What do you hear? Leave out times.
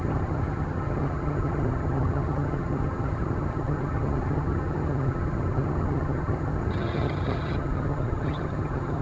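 Road noise inside a moving car: a steady low engine and tyre drone.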